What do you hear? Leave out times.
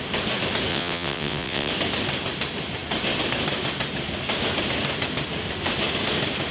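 Loaded coal hopper cars of a freight train rolling steadily across railroad diamond crossings, the wheels clattering over the crossing joints.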